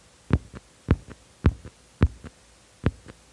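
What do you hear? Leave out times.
A short breathy sound.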